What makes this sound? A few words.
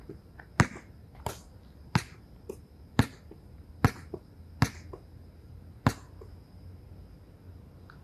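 basketball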